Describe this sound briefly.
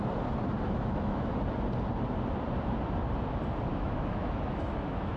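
Steady roar of nearby road traffic, an even wash of noise with no single vehicle standing out.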